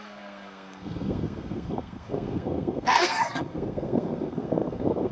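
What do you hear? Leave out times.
Radio-controlled model airplane flying overhead: its motor is a steady, distant hum whose pitch rises and falls gently as it passes.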